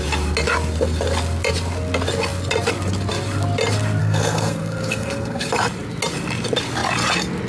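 Metal spatula stirring salt and dried chili flakes around a frying pan, with irregular clicks and scrapes of metal on the pan as they toast dry.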